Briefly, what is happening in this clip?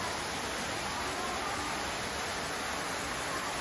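Artificial waterfall pouring into a pool: a steady rush of falling water that grows slightly louder.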